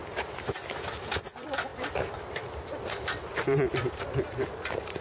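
Brief snatches of people's voices, mostly not words that can be made out, with scattered clicks and taps between them.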